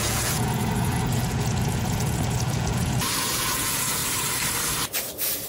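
Steady low hum and hiss of stovetop cooking, where lotus root is being braised in a glaze. The sound drops away about two and a half seconds in, leaving faint room tone with a few light clicks.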